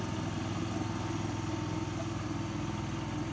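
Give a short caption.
Sakai HV60ST walk-behind double-drum roller with its engine running steadily as it compacts a dirt road.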